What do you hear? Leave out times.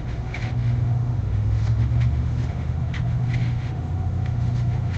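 Crochet hook and yarn scratching and clicking softly as stitches are worked, with scattered light ticks.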